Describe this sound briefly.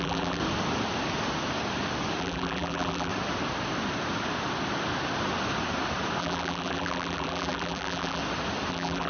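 Ocean surf washing in on a sandy beach.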